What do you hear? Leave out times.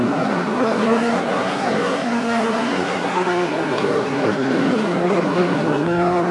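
Chevrolet Silverado pickup's engine running under throttle as the truck spins donuts in mud.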